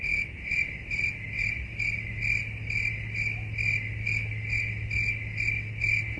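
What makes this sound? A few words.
insects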